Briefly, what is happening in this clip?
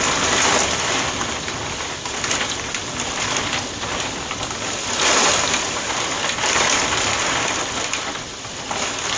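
Heavy thunderstorm rain pouring down steadily, swelling louder several times.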